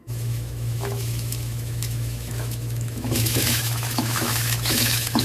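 Chopped garlic and green chilies sizzling in hot oil in a nonstick frying pan while a spatula stirs and scrapes them. The sizzling grows louder about three seconds in, over a steady low hum.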